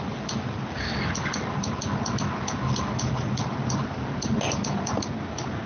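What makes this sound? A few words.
computer clicks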